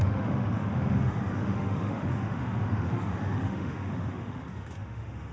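Passing road traffic: a steady noise that dies down from about three and a half seconds in, as if a vehicle drives by and away.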